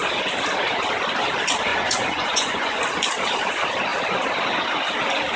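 Soft, steady hiss with a few faint clicks scattered through it.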